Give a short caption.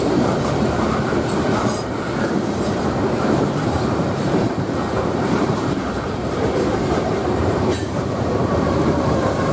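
Covered hopper cars of a long freight grain train rolling past close by: a steady loud rumble and clatter of steel wheels on rail, with thin wheel squeals rising out of it now and then.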